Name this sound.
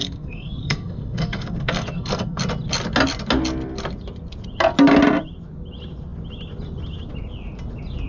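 ratchet wrench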